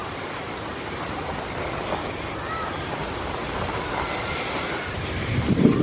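Wind rushing over the camera microphone, a steady buffeting noise, with a louder rumble about five and a half seconds in.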